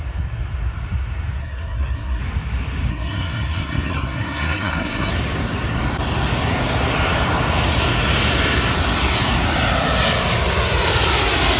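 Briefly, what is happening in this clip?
An airplane's engines running loud as it passes close by, with a whine sliding down in pitch as it goes past.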